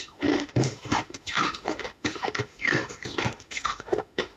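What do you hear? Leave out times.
Thin ice with shaved ice frozen into it being bitten and chewed: rapid, dense crunching and crackling.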